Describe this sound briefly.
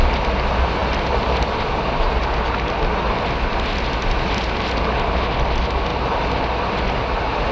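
Road and wind noise of a moving vehicle: a steady low rumble with a hiss of tyres on the road and wind buffeting the microphone.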